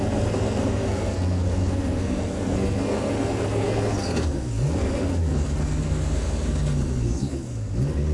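Sherp all-terrain vehicle's diesel engine, heard from inside the cab while driving, running steadily. A couple of times, about halfway through and near the end, the revs drop briefly and climb back.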